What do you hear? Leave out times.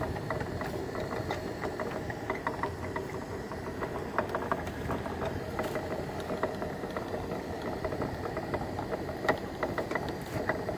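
Homemade crab pot puller running, its motor-driven sheave hauling rope up over a guide roller with a steady hum and frequent small clicks and rattles.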